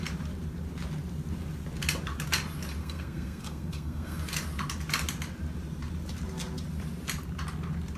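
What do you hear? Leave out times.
Light, irregular clicks and taps of a walker being lifted and set down on the floor with each short step, over a steady low hum.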